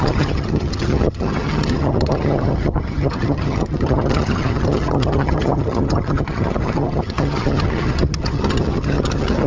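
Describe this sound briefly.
Wind buffeting the microphone of a rider's camera on a moving mountain bike, a steady low rumble with many short clicks and knocks from the e-mountain bike rolling over rough, loose ground.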